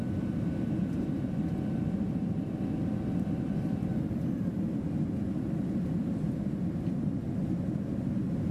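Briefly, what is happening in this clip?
Steady cabin roar of a Boeing 767-300 in flight, engine and airflow noise heard from a window seat, deep and even.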